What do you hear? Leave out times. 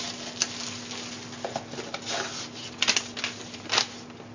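Bubble wrap crinkling and rustling as it is pulled out of a cardboard box.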